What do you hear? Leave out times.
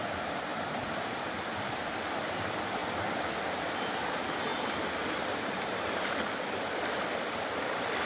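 Shallow mountain creek rushing over rocky riffles and boulders.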